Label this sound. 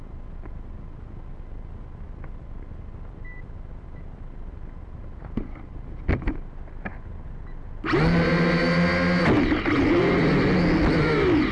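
drone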